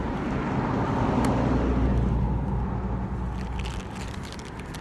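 A car passing on the street: tyre and engine noise that swells over the first two seconds and fades away, over a low rumble.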